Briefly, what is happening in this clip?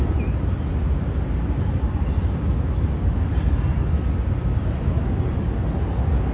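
Insects chirring steadily in a constant high drone over a continuous low rumble, with a few faint, short high chirps now and then.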